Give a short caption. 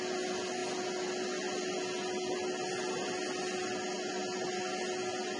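Vacuum transfer machine running steadily while it empties pickled carrots and brine onto a stainless-steel chute: a loud, even machine noise with a constant hum.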